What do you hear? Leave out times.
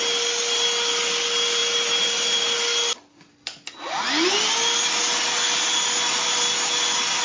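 Black+Decker BDH2000PL 20-volt cordless handheld Pivot vacuum running with a steady high whine.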